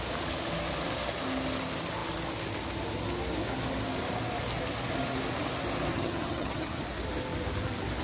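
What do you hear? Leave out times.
Many fountain jets falling back into a pool, making a steady rushing splash of water with no breaks.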